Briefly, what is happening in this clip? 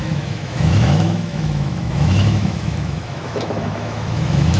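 A 2023 Chevrolet Silverado 1500 pickup's engine accelerating hard. Its pitch climbs and drops back several times as it shifts up through the gears.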